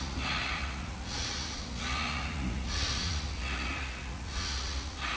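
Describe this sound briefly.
A man breathing deeply in and out through the nose.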